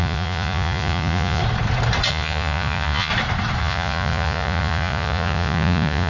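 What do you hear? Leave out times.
Lister SR1 single-cylinder diesel engine of a 1979 Smalley 5 mini digger running steadily while the digger works. A few short, sharp clanks are scattered through.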